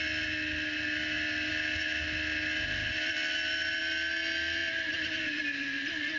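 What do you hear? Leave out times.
Radical SR3 race car's engine at full throttle, heard from on board: a high-revving note above 9,000 rpm climbing slowly.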